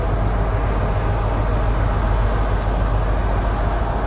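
Class 60 diesel-electric locomotive approaching slowly, its Mirrlees eight-cylinder diesel engine running with a steady low rumble.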